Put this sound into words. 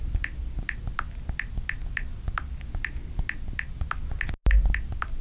Sound effects > Objects / House appliances
Cel Phone iPhone typing dialling sound Humdrum
Sound of dialling on an iPhone 14